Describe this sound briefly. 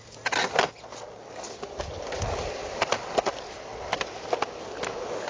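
Skateboard wheels rolling over concrete sidewalk in a continuous rumble, with frequent sharp clicks as the wheels cross pavement joints and cracks.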